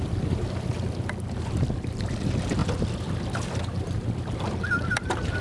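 Small boat running under way: a steady low motor rumble under rushing water and wind buffeting the microphone. About four and a half seconds in there is a short wavering whistle.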